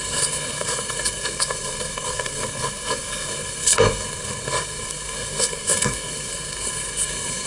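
A clear acrylic stamp block is dabbed and pressed onto an ink pad to ink a rubber stamp. It makes faint soft taps, with one sharp click about four seconds in and two smaller clicks around six seconds.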